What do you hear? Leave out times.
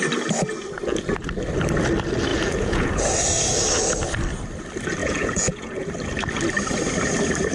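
Scuba regulator breathing underwater.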